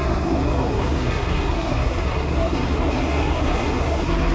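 KTM Duke 125's single-cylinder four-stroke engine pulling under gentle acceleration through a Mivv GP Pro aftermarket exhaust, its pitch rising slowly and steadily, with wind rushing on the microphone.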